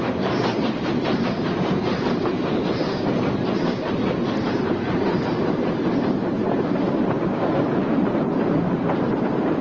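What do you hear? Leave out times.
Narrow-gauge steam locomotive and its train running, heard from a car close behind the engine: a steady rolling noise of wheels on rail with a quick, regular beat running through it.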